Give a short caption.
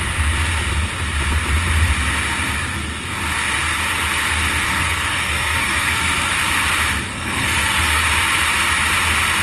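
Motorcycle engine running at road speed on a gravel road, mixed with wind and tyre noise.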